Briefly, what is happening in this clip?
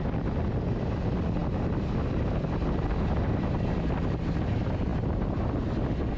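2023 Kawasaki Versys-X 300's parallel-twin engine running at road speed.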